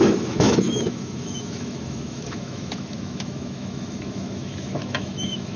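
A drinks vending machine drops a can down its chute, making a couple of loud knocks about half a second in. A few light clicks follow as the plastic flap of the pickup bin is pushed open to take the can out, over a steady background hum.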